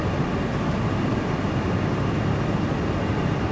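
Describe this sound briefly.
Steady cabin rumble inside a Boeing 747-400 on the ground before its takeoff roll, from the idling engines and cabin air system.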